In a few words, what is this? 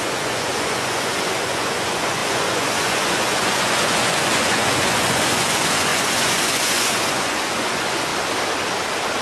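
noise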